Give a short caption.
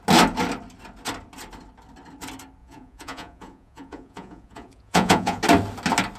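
Thin titanium tent-stove panels and pins being handled and fitted together: irregular metallic clinks, scrapes and rattles.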